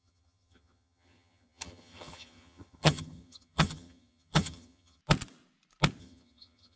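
A series of sharp knocks: one lighter knock, then five strong, evenly spaced impacts about three-quarters of a second apart, each dying away quickly.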